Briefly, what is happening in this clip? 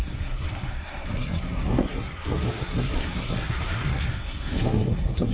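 A dual-cab ute towing an off-road caravan drives past across soft sand, its engine and tyres giving a steady rumble.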